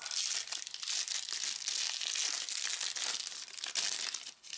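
A trading-card pack wrapper crinkling as it is torn and pulled open by hand. The dense crackle fades away near the end.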